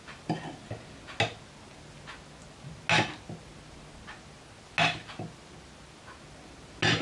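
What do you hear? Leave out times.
A metal spoon clinking against a ceramic soup bowl while scooping up thick soup: a few light clicks.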